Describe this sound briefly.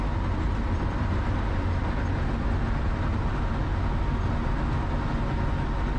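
Cab noise of a Class A motorhome on the move: steady engine and road rumble with a thin steady whine.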